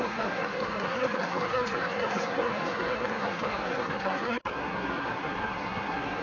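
A vehicle engine running steadily, a constant droning hum with no changes in speed. The sound drops out for an instant about four seconds in, then the same hum carries on.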